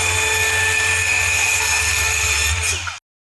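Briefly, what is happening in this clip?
Electric power tool running steadily.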